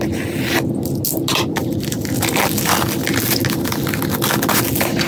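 Plastic shrink wrap being cut open and peeled off a cardboard album box: irregular crinkling and tearing of the film, with a sharper crackle about one and a half seconds in.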